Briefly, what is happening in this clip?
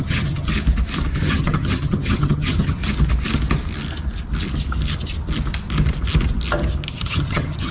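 Hand ratchet wrench clicking in quick runs as a fastener is turned, with light metal clinks.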